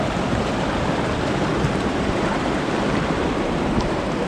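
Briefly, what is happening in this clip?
Shallow stream running over rocks, a steady wash of water noise, with a few light clicks.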